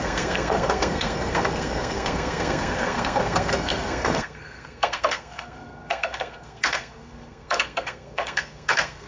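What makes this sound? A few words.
computer keyboard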